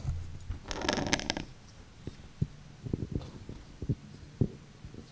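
Microphone handling noise: a bump with a short low hum, a brief rustle about a second in, then scattered soft knocks and taps.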